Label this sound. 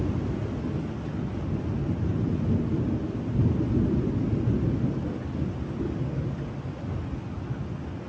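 thunder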